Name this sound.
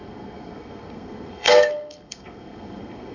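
air pistol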